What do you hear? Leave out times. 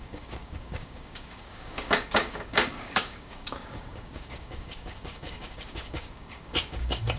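A fan brush loaded with oil paint tapped and stroked against a stretched canvas to form pine-tree branches: a soft, rapid, scratchy tapping.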